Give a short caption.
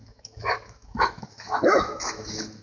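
Bernese mountain dogs barking.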